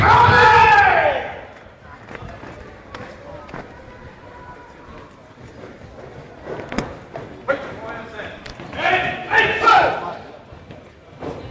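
A karate competitor's kiai, one long loud shout that rises and then falls in pitch. About six and a half seconds in comes a sharp knock, then a second stretch of shouting.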